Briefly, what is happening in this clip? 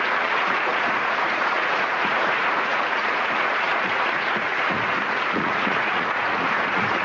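Theatre audience applauding steadily.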